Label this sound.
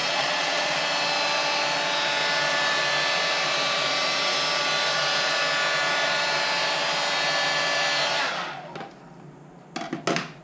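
heat gun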